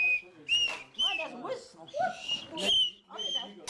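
A small toy whistle blown in short, high toots, about half a dozen, among voices and laughter at the table.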